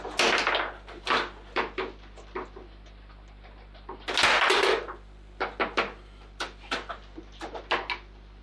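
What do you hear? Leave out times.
Foosball table in play: the ball clacks and knocks against the player figures and the table walls in quick, irregular runs with short pauses between them.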